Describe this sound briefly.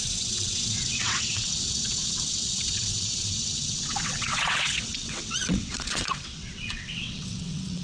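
A hooked bass splashing at the water's surface as it is reeled in toward the boat: several short splashes.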